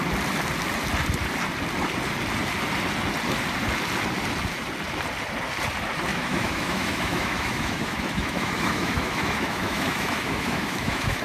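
Small geyser vent splashing steadily, boiling water spraying and spattering back onto the sinter at the edge of a hot spring pool. Wind buffets the microphone.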